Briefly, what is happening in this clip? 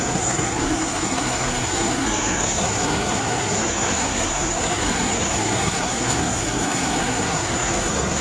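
Heavy truck engine idling with a steady high whine.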